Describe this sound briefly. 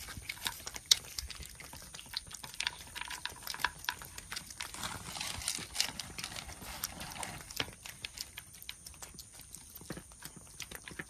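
Stray cats eating, with faint, irregular crunching and clicking of chewing throughout.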